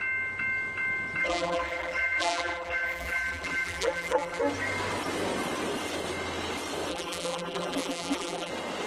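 A VIA Rail passenger train passing close at speed: a rushing roar with the clatter of wheels over the rail, loud from about a second in. Steady high ringing tones sound over it throughout.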